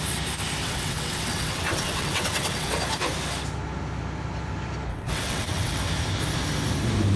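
Truck-mounted crane's diesel engine running steadily, with a few sharp metal clanks about one and a half to three seconds in; the engine grows louder near the end.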